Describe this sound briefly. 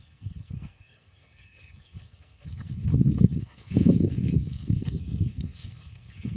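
Footsteps of someone walking across dry grass.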